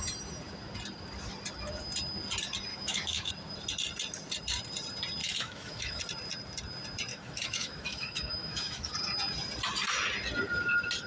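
High-speed automatic bobbin winding machine running: irregular light metallic clinks and rattles over a faint steady high whine and a low hum, with a short rush of noise about nine and a half seconds in.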